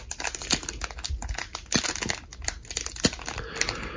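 Foil wrapper of a 1991 Pro Set PGA Tour trading-card pack crinkling and crackling in irregular small snaps as fingers pinch and tear it open.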